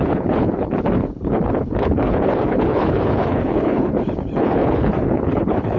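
Wind buffeting the camera microphone: a gusting rumble that rises and dips.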